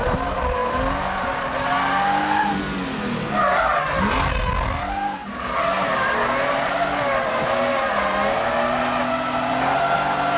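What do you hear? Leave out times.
BMW E36 M3's S52 inline-six revving hard, its pitch climbing and falling over and over with a few sharp drops, while the tires squeal and skid through a drift, heard from inside the caged cabin.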